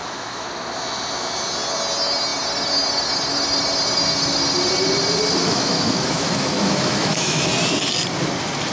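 Baltimore Metro Subway train pulling out of the station: its motors give a rising whine as it picks up speed, over the rumble of wheels on rail, growing louder as the cars pass.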